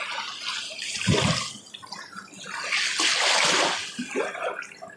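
Water trickling and splashing softly, rising and falling in two gentle swells, with a brief low sound a little over a second in.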